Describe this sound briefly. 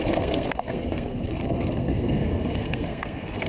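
2014 Kona Process 134 full-suspension mountain bike descending a dry dirt singletrack: a continuous rumble and rattle of tyres on dirt and the bike's parts, mixed with wind noise, rising and falling in loudness with the terrain.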